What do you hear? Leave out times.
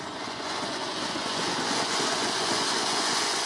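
Sunshine-brand anar (flower-pot fountain firework) hissing as it sprays sparks.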